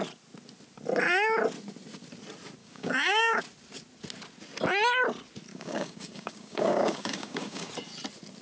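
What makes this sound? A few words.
cat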